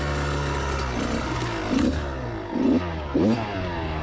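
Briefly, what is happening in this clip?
Dirt bike engine under way, revving up and easing off several times, its pitch rising and falling with the throttle.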